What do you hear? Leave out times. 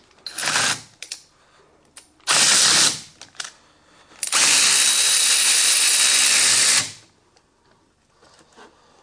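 A hand-held power tool whirring in three runs.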